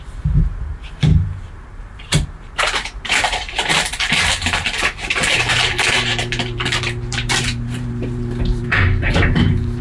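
Foil wrapper of a trading-card pack crinkling and tearing open, followed by a few sharp taps of cards against the tabletop, the loudest near the end. A faint steady low hum sits under the second half.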